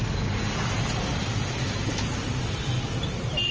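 Steady street traffic noise, vehicle engines running in the background, with a high steady tone coming in about three and a half seconds in.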